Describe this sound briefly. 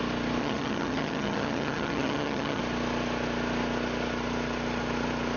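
Honda-clone single-cylinder engine of a garden tractor running steadily under load, driving the snowblower attachment as it throws snow from the chute. The engine note holds level, with no changes in speed.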